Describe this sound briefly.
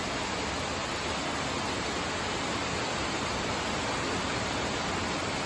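Heavy monsoon downpour.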